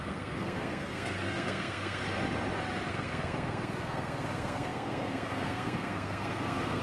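Kubota DC-70G combine harvester running, its diesel engine and harvesting machinery making a loud, steady mechanical hum with a dense rattle as it crawls on its tracks through soft, sticky paddy mud.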